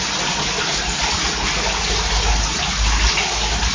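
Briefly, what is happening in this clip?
Steady rushing noise like running water, with a low rumble swelling up a few times.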